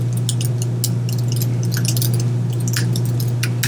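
Computer keyboard keys clicking at an irregular pace as a line of code is typed, over a steady low electrical hum.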